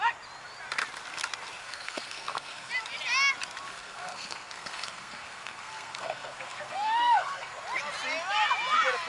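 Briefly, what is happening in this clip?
Shouts and calls from people across a football field during a play: short rising-and-falling yells, some overlapping.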